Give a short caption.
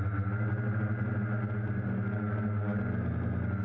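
Quadcopter drone's electric motors and propellers, picked up by its onboard camera: a steady drone with a higher whine that wavers slightly in pitch as the copter adjusts its flight.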